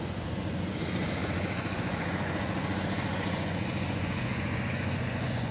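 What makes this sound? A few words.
train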